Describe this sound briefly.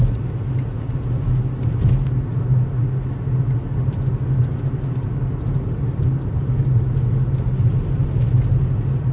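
A car driving along a town street, heard from inside: a steady low rumble of engine and tyres on the road.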